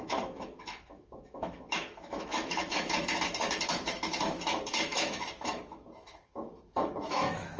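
Small metal hardware clicking and rattling as a nut is threaded by hand onto a stainless steel screw through a diamond-plate tray and its mounting bracket, with one louder knock near the end.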